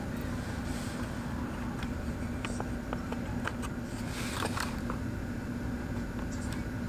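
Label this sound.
room tone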